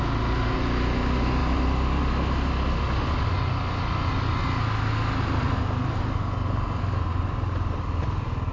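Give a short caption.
Small-displacement motorcycle engine running steadily while being ridden, with a constant low rumble.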